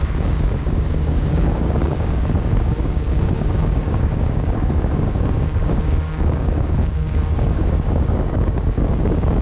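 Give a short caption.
Quadcopter drone's propellers and motors running steadily in flight, with a faint high whine from the motors and wind buffeting the microphone.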